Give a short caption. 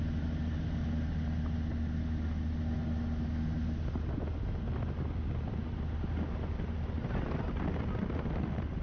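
Single-engine high-wing light aircraft in cruise flight, heard from inside the cabin: the engine and propeller give a loud, steady drone with a low hum and higher overtones, mixed with the rush of wind past the airframe.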